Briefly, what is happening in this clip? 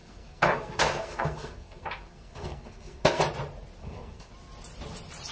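Kitchen tap running into a stainless steel sink while a small pot and dishes are rinsed by hand.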